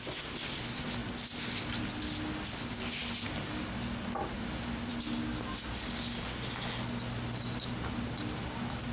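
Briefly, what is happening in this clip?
Disposable plastic gloves rustling and rubbing as hands roll marshmallow-coated dates in milk powder, in short irregular bursts with a few soft taps, over a low steady hum.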